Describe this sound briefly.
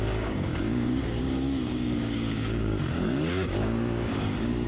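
Motocross dirt bike engine running hard, heard from on the bike.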